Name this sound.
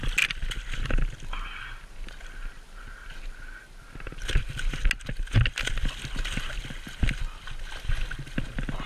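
fish splashing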